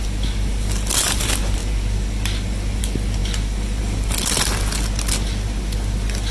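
Crumpled aluminium foil lining a fish shipping box crinkling in two short bursts a few seconds apart, with a few faint ticks, over a low steady hum.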